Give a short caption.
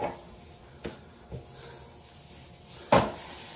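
A plastic wallpaper smoother rubbed in short, hard strokes across peel-and-stick wallpaper whose face has been wetted with a sponge to cut friction.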